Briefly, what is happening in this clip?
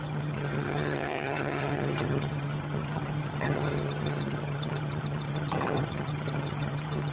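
Truck-mounted borewell drilling rig running with a steady low drone.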